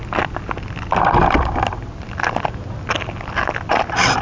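Irregular crunching and scraping clicks of gravel and grit against the model plane's camera as it slides over the ground and comes to rest.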